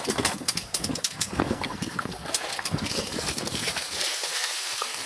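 Wind buffeting the microphone with irregular knocks. From about three seconds in comes a steady splashing hiss as a hooked fish is hauled up on a hand line and thrashes at the surface beside the boat.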